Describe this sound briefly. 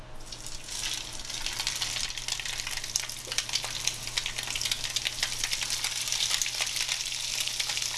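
Mangrove snapper fillets sizzling in hot coconut oil in a frying pan, a steady hiss full of small pops.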